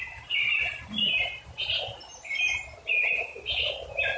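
A songbird singing a steady run of short, high chirps, about two a second.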